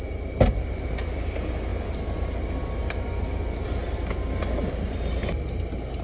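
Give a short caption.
Car running, heard inside the cabin as a steady low rumble.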